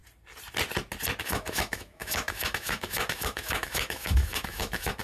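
A deck of tarot cards being shuffled by hand: a quick run of card clicks and flicks, with a brief pause about two seconds in.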